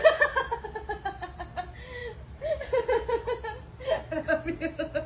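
A woman laughing hard in three bouts. The first slides down in pitch, and the last is a quick run of short ha-ha pulses.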